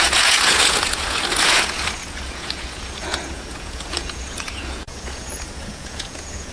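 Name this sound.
footsteps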